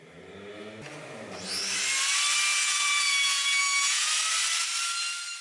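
A handheld corded power tool spins up with a rising hum, then cuts into wood: a loud hiss with a steady high whine, which cuts off abruptly near the end.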